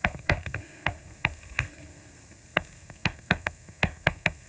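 Stylus tip tapping and clicking on an iPad's glass screen while handwriting a word: a quick, irregular run of sharp clicks, with a short pause about two seconds in.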